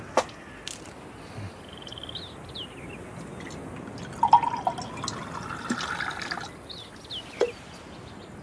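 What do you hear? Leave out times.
Wine being poured into a metal goblet.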